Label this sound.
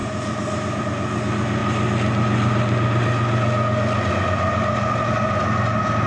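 diesel locomotive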